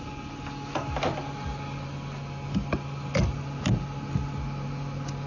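Fuel station pump humming steadily while petrol is dispensed through the nozzle into a car's tank. A few sharp clicks and knocks, the loudest two about three seconds in, come from handling the nozzle at the filler.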